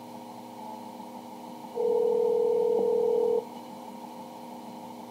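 A single telephone ringback tone from a Skype call played through computer speakers: one steady low beep starting about one and a half seconds in and lasting about a second and a half, as the outgoing call rings the phone.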